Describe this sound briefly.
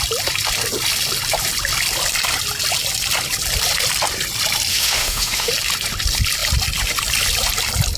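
Water trickling and pouring steadily.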